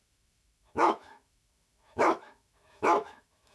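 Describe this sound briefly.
A dog barking angrily and loudly in short, sharp barks with uneven pauses between them.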